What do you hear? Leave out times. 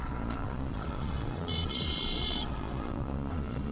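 Motorcycle engine running as it rides along.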